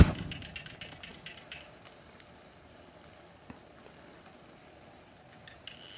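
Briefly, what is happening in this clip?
Disposable butane lighters bursting in a fire with sharp bangs.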